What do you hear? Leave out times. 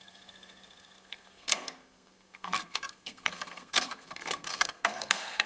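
Akai CS-M40R cassette deck: a faint steady whir as the transport winds tape.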